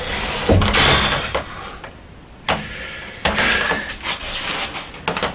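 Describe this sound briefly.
Heavy timber beams being shifted by hand, with irregular knocks and scraping of wood on wood.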